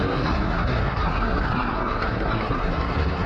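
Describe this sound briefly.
Steady ride noise from a bicycle at speed: wind rushing over an action camera's microphone mixed with the hum of wide 700x45c tyres rolling on asphalt, with a wavering mid-pitched hum running through it.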